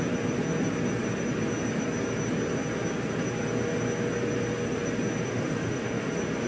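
Steady background hiss with a faint constant hum tone, unchanging throughout: room or recording noise, with no event in it.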